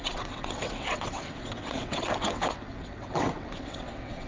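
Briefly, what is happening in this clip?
A cardboard toy box being handled and opened by hand: paper and card rustling with many short sharp clicks and snaps.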